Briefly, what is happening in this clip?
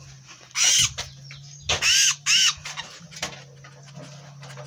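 A sanhaço (tanager) held in the hand giving loud, harsh distress calls, each rising and falling in pitch.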